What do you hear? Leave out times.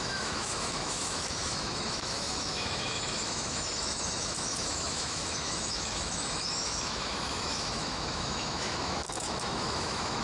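Steady high-pitched chirring of an insect chorus in summer grass.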